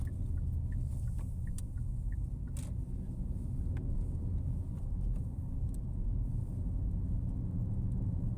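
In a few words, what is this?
car interior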